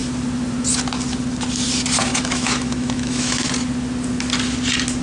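Sheets of paper being handled and swapped on a table, making scattered soft rustles and light clicks over a steady low hum.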